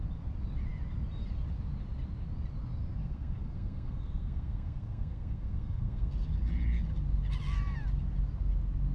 kiyosumi gardens, tokyo - the sound of a fish mouths, elongating out of the cloudy pond
Tokyo, Japan, 10 November 2013